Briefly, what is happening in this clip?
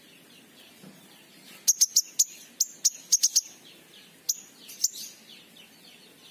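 Caged sunbird (king konin) calling: runs of sharp, high, rapid chirps in bursts, with short pauses between.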